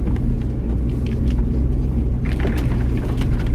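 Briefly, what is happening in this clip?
Off-road 4x4's engine and drivetrain droning inside the cabin as it drives slowly along a snowy forest track, the pitch of the drone shifting a little now and then, with a few short knocks from the rough track.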